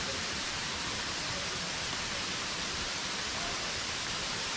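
Steady rushing of a nearby waterfall and its stream, an even hiss with no breaks.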